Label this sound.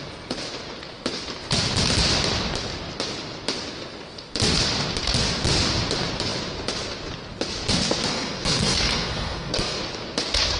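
fireworks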